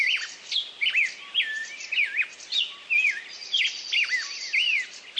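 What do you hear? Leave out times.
Many birds chirping and singing at once: quick, overlapping, downward-sliding chirps.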